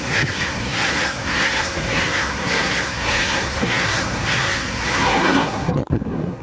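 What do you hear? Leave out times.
Deutsche Bahn Intercity passenger train passing through a station at speed.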